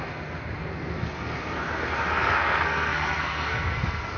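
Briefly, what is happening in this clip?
Surf washing on the beach in slow swells, with wind rumbling on the microphone.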